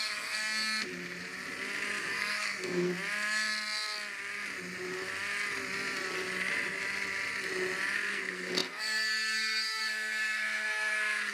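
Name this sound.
immersion blender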